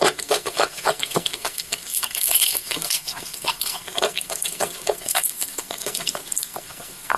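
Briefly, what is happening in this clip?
Close-miked eating of raw red shrimp: the shells crack and peel in many small crisp clicks. A few longer wet sucking sounds come as the heads are sucked.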